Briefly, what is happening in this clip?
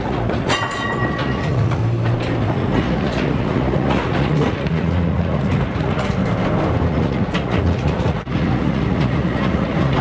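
Vintage electric tram running, heard from inside the car: a steady hum from the motors and gearing, with the wheels rumbling and clicking over the rail joints.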